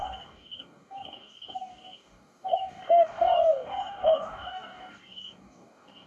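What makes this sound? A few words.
dove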